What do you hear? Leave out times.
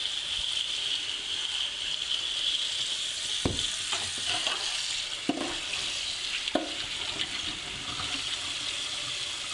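Kitchen tap running a steady stream onto a sink full of live crawfish, rinsing the mud off them. A few knocks from the crawfish being handled are heard.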